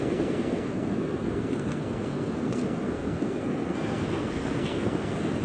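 Steady rush of breaking surf mixed with wind noise on the microphone.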